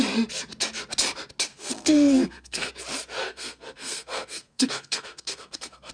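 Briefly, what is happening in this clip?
A man's forceful, hissing breaths and mouth noises in rapid short bursts, broken by three brief voiced cries that fall in pitch.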